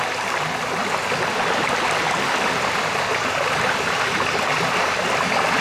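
Waterfall's steady rush of falling water, an even roar with no other sound over it.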